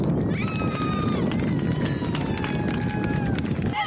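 Wind buffeting the microphone in a steady low rumble, with long drawn-out high-pitched shouts over it, one sliding slowly down in pitch.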